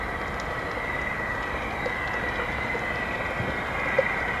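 Garden-railway model locomotive running toward the bridge, still out of sight: a steady rushing rumble with a thin whine that grows slightly louder as it approaches. A single sharp click comes about four seconds in.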